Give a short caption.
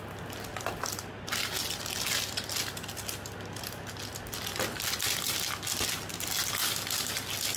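Hands unpacking and handling packaged items on a desk: plastic packaging crinkling and boxes and bottles clicking and knocking as they are picked up and set down.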